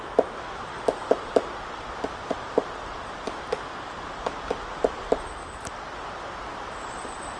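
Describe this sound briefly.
Pileated woodpecker pecking into a decaying tree trunk.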